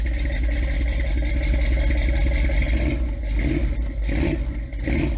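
A car engine running loud with a steady low rumble, its sound shifting and briefly dipping a few times in the second half.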